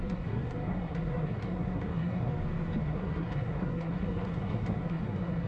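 John Deere 8320R tractor's six-cylinder diesel running steadily under load while pulling a 637 disk through dry soil, a constant hum with several held tones and faint scattered ticks.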